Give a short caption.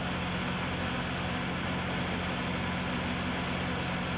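Perkins 2200 series six-cylinder diesel generator set running steadily under load during a load-bank test after a general overhaul, with a steady high whine over the engine hum.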